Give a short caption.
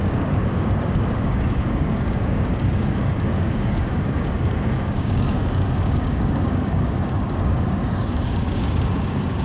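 Steady road and engine noise inside the cabin of a moving Opel car at highway speed.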